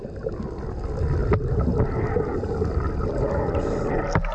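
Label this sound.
water splash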